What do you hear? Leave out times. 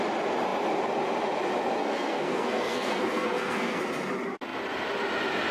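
London Underground Victoria line 2009 Stock train running into the platform and braking to a stop: a loud rumble of wheels on rail with some wheel squeal, and a whine that falls steadily in pitch as the train slows.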